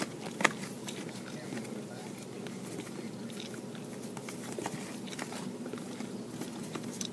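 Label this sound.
card pack wrapper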